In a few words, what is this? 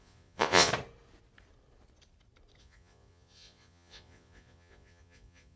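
wrench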